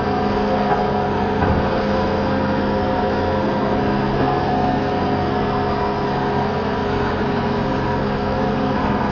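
An engine running steadily at an unchanging speed, a constant droning hum.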